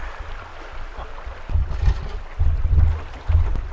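Creek water rushing over rocks, with repeated low rumbling thuds from the canoe as it is moved along the bank and noses into the brush, loudest in the second half.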